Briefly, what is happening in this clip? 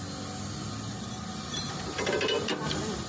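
Hand tools working on metal parts.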